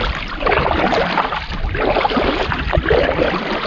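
Water splashing and gurgling around a packraft as it is paddled across calm water, with irregular small splashes and drips from the paddle strokes.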